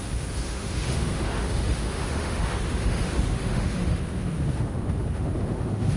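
Wind buffeting the microphone over the steady low rumble of a motorcycle engine under way.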